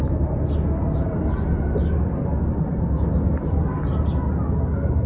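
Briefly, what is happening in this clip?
Small birds chirping in short, high notes, many times in irregular clusters, over a steady low rumble of background noise.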